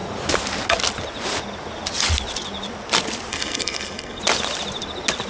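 Dry firewood sticks knocking and clacking in about five sharp wooden strikes, the loudest just over half a second in. A faint insect trill runs underneath in the second half.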